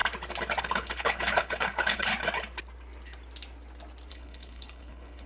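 Thin stream of water from a reverse osmosis system's faucet splashing into a kitchen sink, the water being run to purge the newly installed system; the splashing stops about two and a half seconds in, leaving only faint room hiss.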